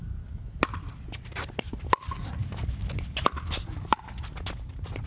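Pickleball rally: paddles striking a plastic pickleball with sharp, hollow pops, about ten in quick succession, the loudest about two seconds in. Shoes scuffing on the hard court and a steady low rumble lie underneath.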